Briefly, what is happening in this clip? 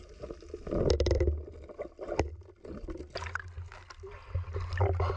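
Muffled underwater sound picked up through a camera's waterproof housing: water moving and gurgling over a steady low rumble, with scattered knocks and clicks as the diver handles the camera and spear.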